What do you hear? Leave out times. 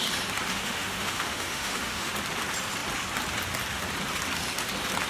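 Steady rain falling on a tin roof and on three inflated rubber balloons: a constant patter with single drops tapping sharply on the balloons here and there.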